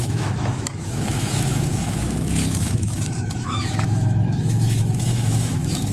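Dry red sand trickling through fingers and crumbling with a gritty hiss and a few small crunches, over a steady low rumble that is the loudest sound.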